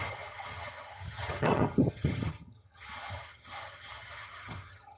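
Thin plastic shopping bags crinkling and rustling as a toddler shuffles in and out of a wooden kitchen cabinet, with a louder burst about one and a half seconds in.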